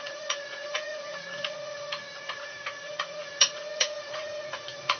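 Small white oak discs being set down one by one on a wooden workbench: light, irregular wooden clicks, about two or three a second, with two sharper ones near the middle. A faint steady high hum runs underneath.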